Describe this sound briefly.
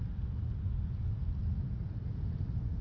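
Steady low rumble of a car being driven: road and running noise.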